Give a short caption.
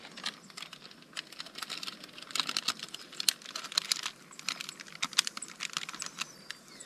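Small fire of dry twigs crackling under a frying pan, a dense run of sharp pops.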